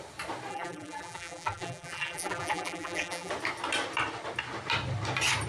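Cumin seeds crackling and spitting in hot oil in a frying pan, a dense run of small irregular pops, busiest in the second half. The oil is hot enough for tempering.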